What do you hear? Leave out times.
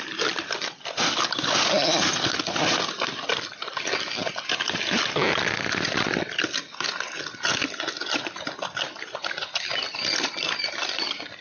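Gray langur biting and chewing raw carrot: many short, crisp crunches, with a few louder bursts.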